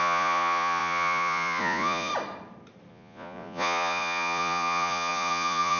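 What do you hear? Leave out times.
Pneumatic cut-off tool cutting a square hole in sheet-metal truck bed panel, running with a steady high-pitched whine.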